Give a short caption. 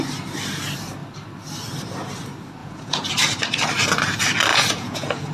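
A paper book page being turned by hand.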